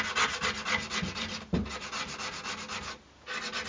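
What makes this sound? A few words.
paint scraper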